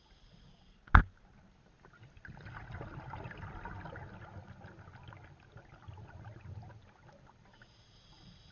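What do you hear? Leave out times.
Scuba diver breathing through a regulator underwater.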